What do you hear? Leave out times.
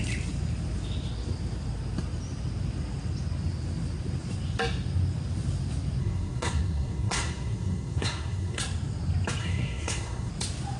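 A hand blade chopping at a wooden post.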